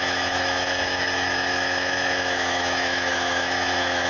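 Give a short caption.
Redcat Lightning STK RC car's electric motor and drivetrain at full throttle in a burnout, the car held still while its wheels spin on asphalt.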